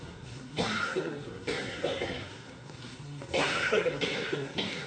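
A person coughing repeatedly, in three fits, the loudest starting about three and a half seconds in.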